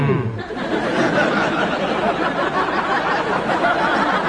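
Studio audience laughing: a steady wash of many voices.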